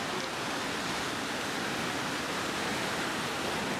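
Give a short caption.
Fast mountain creek rushing over rocks: a steady, unchanging rush of whitewater.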